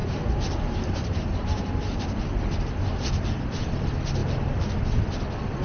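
City street ambience on foot: a steady low rumble of traffic with frequent short scuffs and clicks close to the microphone.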